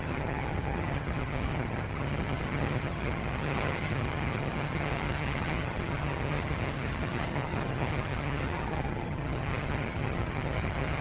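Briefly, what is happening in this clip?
Steady rush of airflow over the onboard camera of a Bixler 2 RC plane in flight, mixed with the drone of its electric pusher motor and propeller. A faint whine briefly dips in pitch and comes back a few times.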